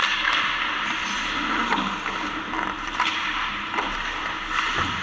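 Ice hockey skates scraping and swishing on the ice, broken by several sharp clacks of sticks and puck.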